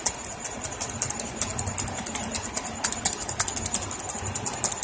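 Dell Inspiron N4050 laptop keyboard keys being pressed one after another, a quick, uneven run of light clicks several times a second: the repaired keyboard being tested key by key.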